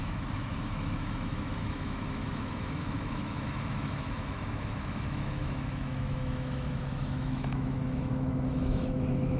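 Krone self-propelled forage harvester running steadily while chopping maize for silage. Its hum grows clearer and somewhat louder in the second half.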